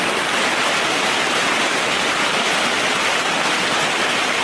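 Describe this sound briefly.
River rapids: water rushing over rocks as a steady rush of white water.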